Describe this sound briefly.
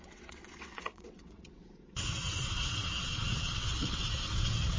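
Car tyre rolling slowly over small toys and soft objects on asphalt, crushing them one after another with clusters of sharp cracks, crunches and pops over a low rumble of the tyre and car.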